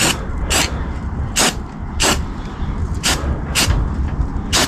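Aerosol can of flat black spray paint sprayed in seven short hissing bursts, each about a fifth of a second long, at irregular gaps.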